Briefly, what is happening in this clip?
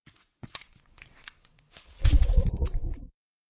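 Four soft, tense breaths.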